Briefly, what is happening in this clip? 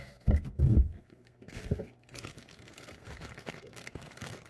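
Cardboard box being opened and handled.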